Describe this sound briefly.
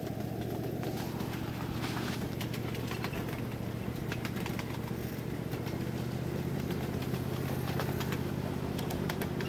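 Small engine of a ride-on miniature railway train running steadily as it travels along the track.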